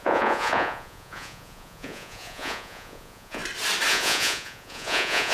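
A plywood panel slid and set down on a stack of panels, then a small hand sanding block rubbed back and forth along the plywood's edge in two runs of quick strokes, lightly sanding and chamfering the edges before glue-up.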